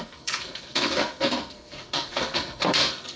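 Side panel of a Dell Studio 540 desktop tower being slid and pressed into place on the case, a run of scraping clicks and knocks with a sharper click about two and a half seconds in.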